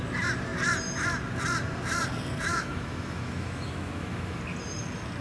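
A crow cawing six times in quick succession, about two caws a second, over a steady low background rumble. A brief high whistled note sounds near the end.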